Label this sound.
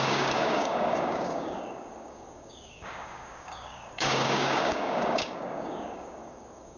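rifle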